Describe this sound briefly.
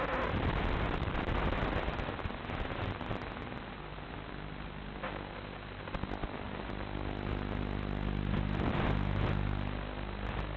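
Martian II 250 FPV quadcopter's brushless motors and propellers whining in flight, the pitch rising and falling as the throttle changes, over a steady rush of noise.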